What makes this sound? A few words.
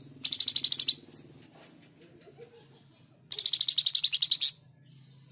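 songbird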